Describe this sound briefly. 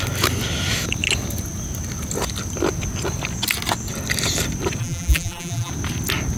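A person eating close to the microphone: irregular crisp crunching bites and chewing, with sharp crunches coming in quick clusters at times. A faint, steady high-pitched whine runs behind.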